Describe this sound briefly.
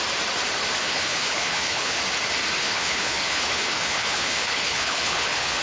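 Rain falling steadily, a loud even hiss throughout.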